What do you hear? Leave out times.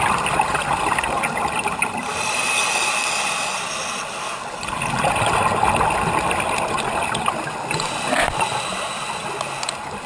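Scuba diver's regulator breathing underwater.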